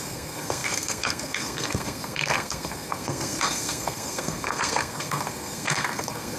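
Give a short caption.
Scattered light clicks and taps of hard plastic chainsaw parts being handled on a workbench, uneven in spacing.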